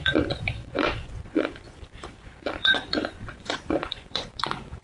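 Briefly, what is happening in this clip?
Slate pencils being bitten and chewed close to the microphone: sharp, brittle crunches at irregular intervals, with stretches of grinding chews between bites.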